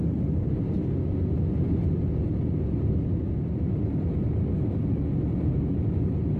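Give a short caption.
Steady low roar of a jet airliner's engines and rushing air, heard from inside the passenger cabin in flight.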